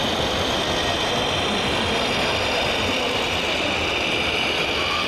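Steady engine drone from a 1:14 scale RC car-transporter semi-truck driving slowly, with even background noise behind it.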